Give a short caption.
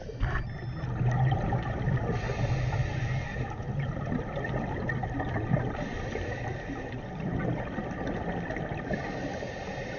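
Scuba diver's exhaled bubbles, heard through an underwater camera housing.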